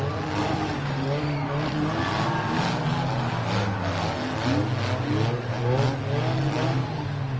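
Six-cylinder demolition derby car engines running and revving hard, the pitch repeatedly rising and falling. A run of sharp knocks comes in the first half.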